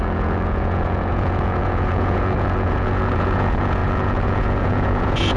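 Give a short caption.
Motorcycle engine running steadily under the rider while riding, heard loud from an on-bike camera.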